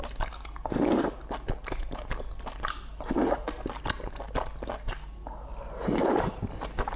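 A person slurping wide starch noodles coated in sesame paste and chewing them, with many small wet mouth clicks; three louder slurps come about one, three and a half and six and a half seconds in.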